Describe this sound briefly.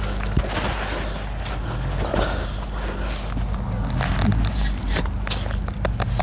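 A shovel blade pushed into mulch and soil around a plant clump, cutting through the roots: scattered scrapes and crunches, over a steady low rumble.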